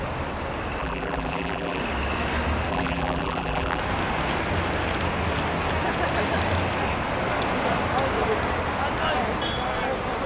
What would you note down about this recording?
Traffic rolling over large construction steel plates next to the New York Public Library.